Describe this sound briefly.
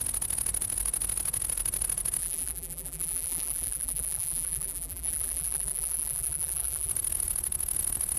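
Steady high-pitched hiss with a low rumble beneath: the handheld camera's own recording noise and handling.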